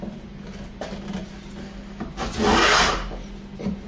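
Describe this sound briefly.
Wooden hand plane pushed along a board, taking shavings.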